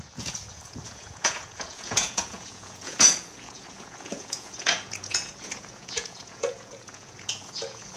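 Chopsticks and spoons clinking and tapping against plates, bowls and a stainless-steel hotpot: a run of irregular sharp clinks, the loudest a little over two and a half seconds in.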